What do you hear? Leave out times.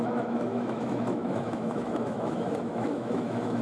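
Kyōtei racing boats' two-stroke outboard engines running on the water, mixed with a steady hubbub of crowd voices.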